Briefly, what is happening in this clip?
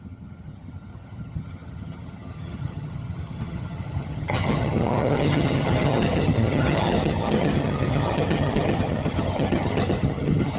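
JR East E231 series 1000 electric commuter train passing while accelerating, its wheels clacking over rail joints in rapid clustered beats as each bogie crosses.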